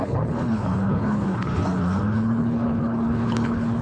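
Jet ski engine running steadily. Its pitch dips briefly about two seconds in, then holds.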